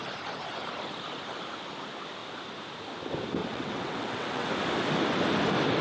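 Ocean surf breaking and washing up the beach, growing louder toward the end. There is a single sharp knock about three and a half seconds in and a brief falling squeal near the end.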